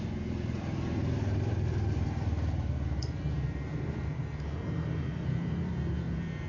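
Electric hair clipper buzzing steadily as it is run over a shaved scalp, swelling louder for a moment about one and a half seconds in.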